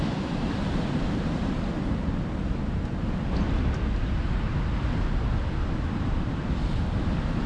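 Sea surf breaking on a beach, mixed with wind buffeting the microphone: a steady, unbroken rush that is heaviest in the low end.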